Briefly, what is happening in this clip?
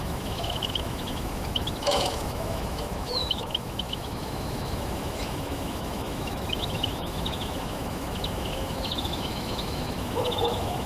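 Small finches chirping and twittering in short calls and quick trills, over a steady outdoor background noise.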